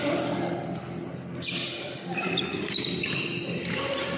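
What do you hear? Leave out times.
Badminton play in a large hall: a string of sharp racket hits on a shuttlecock at irregular intervals, with short shoe squeaks on the court floor, all echoing in the hall.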